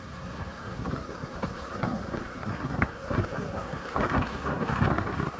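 Wind buffeting and rumbling on the microphone of a moving two-wheeler, an irregular noisy rush that grows louder about three and a half seconds in.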